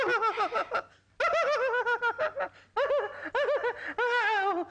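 A man laughing loudly in several bursts of rapid, high-pitched ha-ha-ha.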